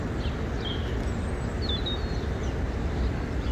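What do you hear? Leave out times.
Outdoor ambience: a steady low rumble of background noise, with short, high bird chirps now and then.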